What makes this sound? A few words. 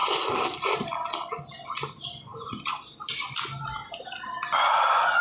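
slurping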